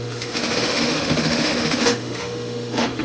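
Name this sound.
sewing machine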